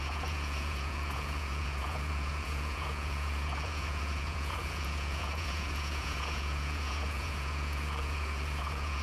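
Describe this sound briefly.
Deutz-Fahr Agrotron MK3 150 tractor's six-cylinder 7.1-litre Deutz diesel running steadily while pushing snow with a front plow blade, with a steady hiss over the engine.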